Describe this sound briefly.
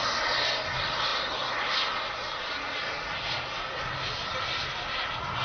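Two MW44 model jet turbines on a flying-wing aircraft in flight, giving a steady rushing jet noise.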